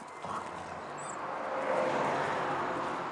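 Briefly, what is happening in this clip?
Birds chirping in short repeated notes.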